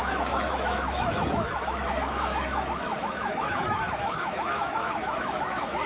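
Emergency vehicle siren in a fast yelp, rising and falling several times a second, over the noise of a large crowd.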